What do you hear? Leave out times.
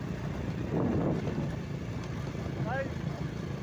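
Motorcycle engine running steadily as two riders travel along, a continuous low drone with voices talking over it.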